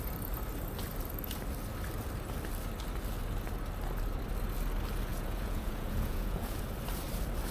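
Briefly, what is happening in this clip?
Steady low rumble of riding a bicycle on pavement: wind on the action camera's microphone mixed with the tyres rolling, with a few faint clicks.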